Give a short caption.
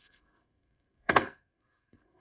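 The metal slide of a toy Colt 1911 being rubbed back and forth by hand on fine 3000-grit sandpaper: two long runs of steady, even rasping. Before it come a few short snips and clicks from cutting the sandpaper, and one sharp knock comes after it.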